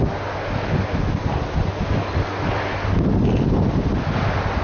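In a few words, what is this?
wind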